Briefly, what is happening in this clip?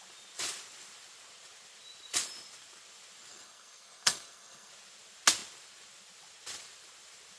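Chopping strikes of a blade cutting through the stems of forest undergrowth.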